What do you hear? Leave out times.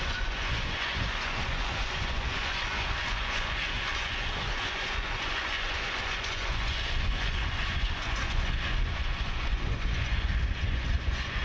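Case IH Quadtrac 620 tracked tractor's diesel engine running steadily and loudly while pulling a Köckerling Vario cultivator and a Brix roller, with a deep rumble and a broad rushing noise over it and no change in pitch.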